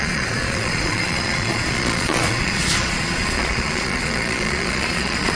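Steady low mechanical hum of workshop equipment, broken by two short knocks, the first about two seconds in and the second half a second later.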